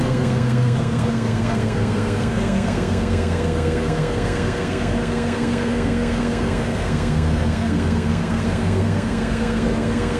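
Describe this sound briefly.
ZiU-683B trolleybus under way.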